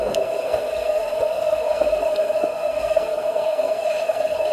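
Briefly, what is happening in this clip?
Swimming pool ambience: water splashing and gurgling under a steady, even-pitched hum.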